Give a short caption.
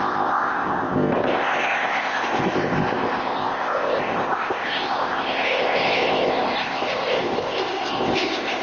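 Boeing 737 airliner's jet engines as it lands.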